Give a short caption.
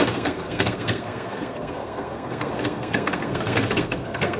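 Cab noise of a Scania K320IA bus under way: a steady rumble of engine and road with frequent rattles and clunks from the bodywork and fittings, and a few sharper knocks.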